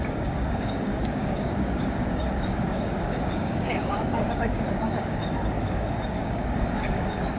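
Steady low rumble of outdoor city ambience, distant road traffic, with faint background voices.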